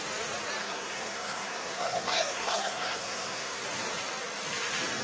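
A steady hissing noise, with faint distant voices about halfway through.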